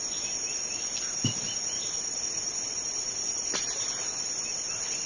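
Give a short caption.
Steady, high-pitched drone of an insect chorus, with a few short faint chirps now and then.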